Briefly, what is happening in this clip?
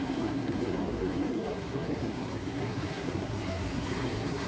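Double-stack container train's well cars rolling past steadily, steel wheels rumbling on the rails, with scattered sharp clicks over the track.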